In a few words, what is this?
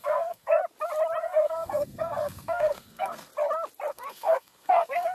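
dog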